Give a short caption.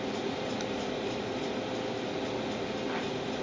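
Steady, even mechanical hum of room tone, like an appliance or fan running, with a few faint ticks.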